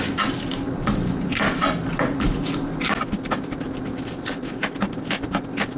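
Chef's knife cutting baby bok choy on a cutting board: an irregular run of sharp knocks as the blade goes through the stalks and hits the board, the loudest about two and a half seconds in.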